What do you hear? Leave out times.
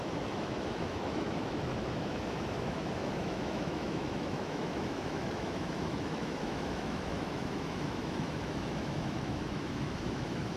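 Mountain creek running over rocks and small cascades: a steady, loud rush of water.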